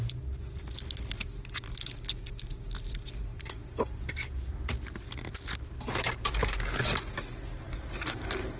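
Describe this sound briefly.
Scattered light clicks and scrapes of fingers and tools handling a disassembled OnePlus 3T's metal midframe and battery.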